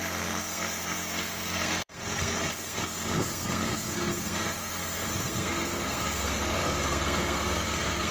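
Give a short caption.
Compressed-air paint spraying: a gravity-feed spray gun hissing steadily over the running hum of an air compressor.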